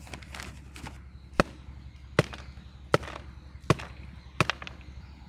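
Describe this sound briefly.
Sharp knocks as a bamboo cooking tube is tapped against a metal plate to shake out the cooked chicken and biryani rice inside it: a few lighter taps first.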